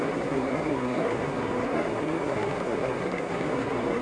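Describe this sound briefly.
Steady cabin noise of an Airbus A320 in flight, heard from a window seat beside the wing: its IAE V2500 turbofan engine and the rush of airflow, with a steady high whine over the top.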